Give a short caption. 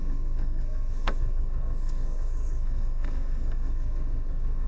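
Car engine idling steadily.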